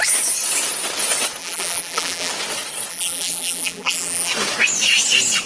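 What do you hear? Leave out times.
Infant long-tailed macaque screaming.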